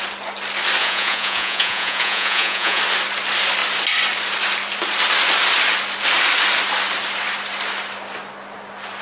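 Clear plastic bag crinkling and rustling in uneven bursts as a folding metal table frame is pulled out of it, with one sharp click about halfway through.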